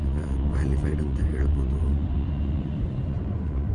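Steady low rumble of a Tobu Spacia limited-express train running, heard from inside the passenger cabin. A man's voice is heard briefly in the first half.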